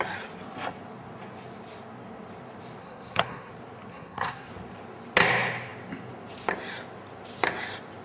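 A knife cutting food on a cutting board: about eight separate, irregularly spaced strokes, the loudest about five seconds in.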